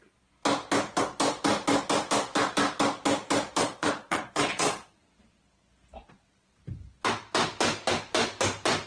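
A child's toy hammer banging in fast runs of blows, about five a second, stopping for about two seconds midway and then starting again.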